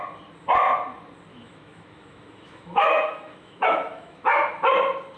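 Small white dog barking: two sharp barks, a pause of about two seconds, then four more in quick succession.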